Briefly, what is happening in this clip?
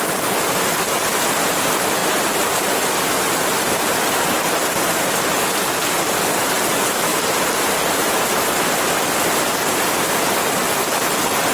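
Steady rain falling, an even, unbroken hiss of many drops that keeps the same level throughout.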